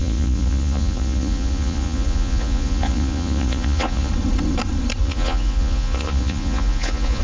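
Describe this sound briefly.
Packaging being handled as a headlamp is unpacked: a string of sharp clicks and crackles over a steady low rumble.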